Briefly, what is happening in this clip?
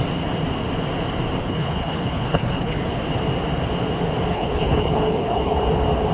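Fuzhou Metro Line 4 Type B metro train running between stations, heard from inside the car: a steady rumble of wheels on rails under a constant high-pitched whine.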